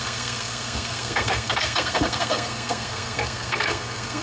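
Vegetables and broth simmering in a frying pan: a steady low hum under a faint hiss, with short runs of clicking and popping about one and a half seconds in and again near the end.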